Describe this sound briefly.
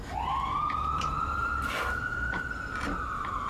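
An emergency-vehicle siren passing on a nearby road.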